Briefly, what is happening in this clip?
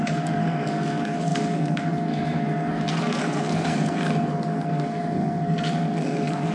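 Hot water in a turkey-fryer pot sloshing and splashing as a scalded chicken is dunked in and out, over a steady hum with a faint whine.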